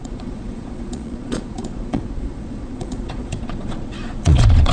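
Computer keyboard keys and mouse clicks, sparse and faint, with a louder cluster of clicks and knocks near the end.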